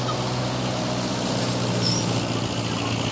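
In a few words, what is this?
crane engine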